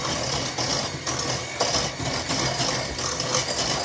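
Electric hand mixer beating cake batter in a bowl, running steadily.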